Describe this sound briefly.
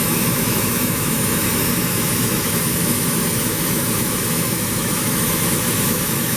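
CNC laser cutter running while it cuts polyurethane foam: a steady, even rushing noise that holds the same level throughout.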